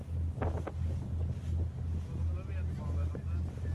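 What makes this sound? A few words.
boat engine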